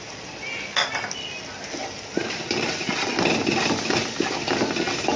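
Wooden spatula stirring and scraping onions and ground spices in an aluminium pot: irregular taps and scrapes starting about two seconds in, after a quieter stretch with a single click about half a second in.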